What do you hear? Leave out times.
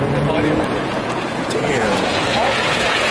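A car engine running at a low steady idle.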